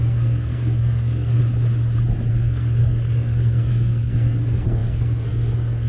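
Motorboat cruising: its motor makes a steady low drone, with wind on the microphone and water rushing past the hull.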